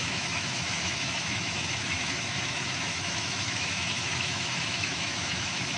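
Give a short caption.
Salmon steaks sizzling in hot oil in a nonstick wok, a steady frying hiss.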